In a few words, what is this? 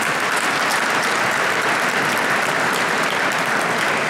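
applause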